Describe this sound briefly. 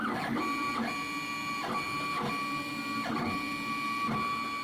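3D printer running.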